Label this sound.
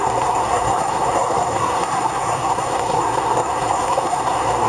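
street sweeper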